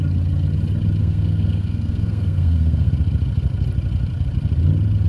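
Off-road vehicle engine running with a steady low drone that dips briefly twice.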